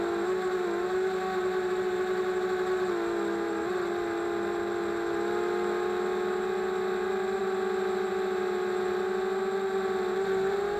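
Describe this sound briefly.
Quadcopter drone's electric motors and propellers whining steadily in flight, heard from a camera on the drone.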